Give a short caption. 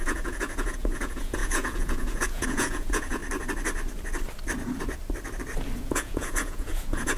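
Fountain pen calligraphy nib writing quickly on notebook paper: a run of short, irregular pen strokes with brief pauses between words.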